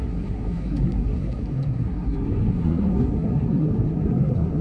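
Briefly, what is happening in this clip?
Cabin noise of an Airbus A320-214 heard from a window seat over the wing.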